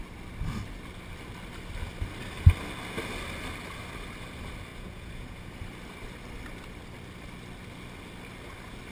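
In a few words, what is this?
waves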